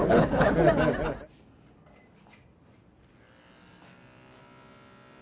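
Electric hair trimmer switched on about three seconds in, then buzzing steadily, after a burst of loud talking.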